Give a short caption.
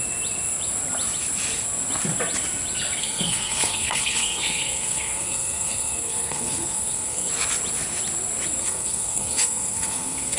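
Rural pond-side ambience: small birds chirping and twittering in repeated bursts over a steady high insect drone.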